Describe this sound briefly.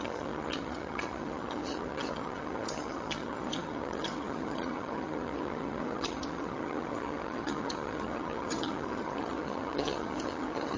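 Eating sounds: a person chewing a meal of rice and chicken curry, with many short, sharp mouth clicks scattered throughout, over a steady hum.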